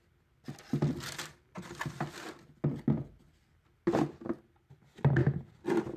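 Close handling noise: a run of rustles and light bumps as sneakers, their shoebox and its tissue paper are moved about near the phone's microphone, in several bursts with short pauses.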